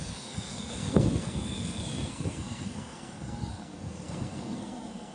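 Wind buffeting the microphone in irregular gusts, one stronger gust about a second in, over the faint high whine of a distant Parrot AR.Drone quadcopter's electric motors and propellers.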